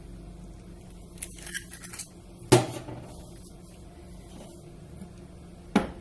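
Light clicks, then a sharp knock about two and a half seconds in and another near the end: small kitchen items being handled and set down on a hard surface.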